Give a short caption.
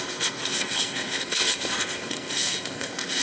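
A sheet of copy paper rustling and scraping as it is handled and folded by hand against a table, in irregular swishes with a few sharp clicks.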